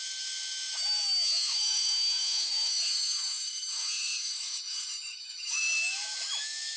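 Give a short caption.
CNC machine milling aluminium: a steady high spindle whine and cutting hiss, with motor tones that repeatedly sweep down and back up as the axes slow, reverse and speed up again.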